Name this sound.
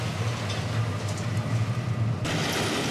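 demolition excavator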